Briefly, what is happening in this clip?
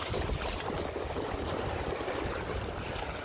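Shallow sea water washing and lapping at the shoreline and dogs splashing through it, over a low wind rumble on the microphone.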